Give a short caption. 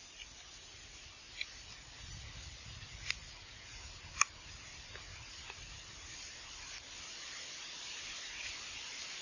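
A steady high hiss, with a few faint clicks and taps scattered through it.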